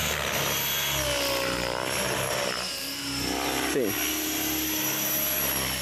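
Align T-Rex 550 RC helicopter flying: a steady high-pitched electric motor and rotor whine whose pitch bends up and down during the first half.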